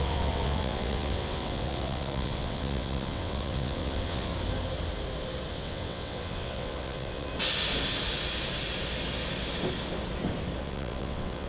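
Subway train in a station: a low rumble with faint falling tones as it slows, a brief high wheel squeal about five and a half seconds in, then a loud hiss that starts suddenly about two seconds later and carries on, with a few light knocks near the end.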